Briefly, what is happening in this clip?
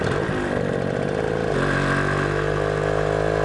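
Motorcycle engine running at a steady speed.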